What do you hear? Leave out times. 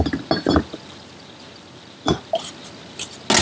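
Metal clinks and knocks as a TD04 turbo's bearing housing and compressor wheel are set down into the aluminium compressor housing and shifted to seat it.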